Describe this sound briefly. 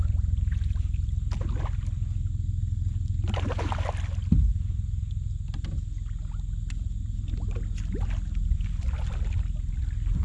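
A hooked smallmouth bass splashing at the surface beside a kayak as it is fought and netted, over a steady low rumble.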